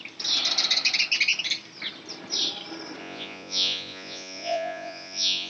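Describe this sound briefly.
Swallows twittering.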